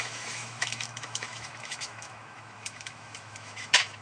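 A paper burger wrapper crinkling and crackling lightly in the hand as burger patties are shaken out of it into a dog bowl of kibble, with a sharper crackle near the end. A low steady hum runs underneath.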